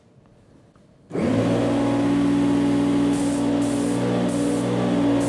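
A small canister vacuum cleaner switches on abruptly about a second in and runs loudly and steadily. It makes a steady motor hum, with a high hiss that cuts in and out.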